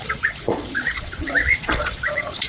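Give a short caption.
Ducks calling faintly in short, scattered calls, with a few soft knocks in between.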